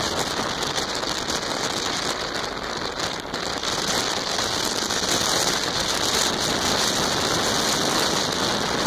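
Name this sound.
wind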